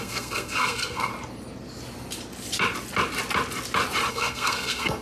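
Long slicing knife sawing through the crusty bark and meat of a smoked brisket point on a wooden cutting board: short scraping, crackling strokes with sharp clicks. The strokes pause for a moment in the middle, then come quickly, about three a second, near the end.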